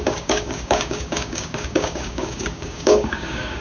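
Shaving brush working soap lather onto the face in quick, wet swishing strokes, about four a second, with one louder stroke a little after three seconds in.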